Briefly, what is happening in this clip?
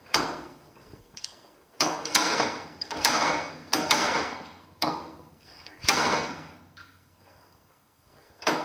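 Slide hammer's sliding weight slammed against its stop, about seventeen sharp metal clanks in three runs with short pauses between, each ringing briefly through the cab's sheet metal. It is pulling the pushed-in mirror-mount area of a 1950 Chevy truck cab back up to flush.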